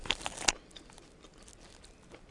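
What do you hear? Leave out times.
Close-up eating sounds.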